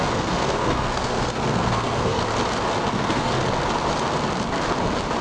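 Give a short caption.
Heavy rain beating on a moving car's roof and windshield, heard from inside the cabin as a steady, dense hiss, with a low engine hum underneath.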